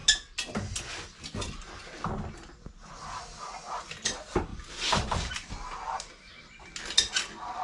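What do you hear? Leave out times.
Caulking gun clicking and clanking as its trigger is squeezed to lay beads of adhesive, with scattered knocks of handling.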